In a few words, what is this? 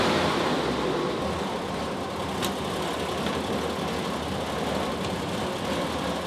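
truck engine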